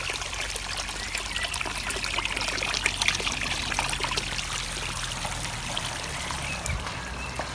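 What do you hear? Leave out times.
Water pouring from a pipe into a concrete trough, splashing steadily.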